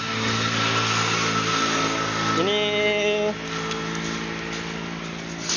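A steady low motor hum with even overtones, like an engine running nearby, with a thin steady whine over it that stops about halfway through.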